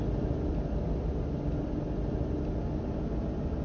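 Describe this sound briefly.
A car engine idling, heard from inside the cabin as a steady low rumble.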